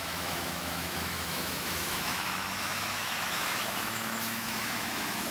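Street traffic in which a diablo rojo, a converted school bus, drives close past with its engine running. The noise swells in the middle as it goes by, then eases, over the hum of other passing vehicles.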